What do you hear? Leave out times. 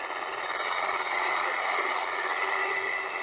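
The Firedrake jammer on 9970 kHz, heard through a Tecsun R-909 analogue shortwave radio's small speaker with its DX switch on DX.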